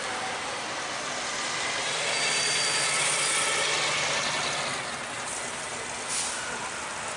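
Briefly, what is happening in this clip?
Passing traffic.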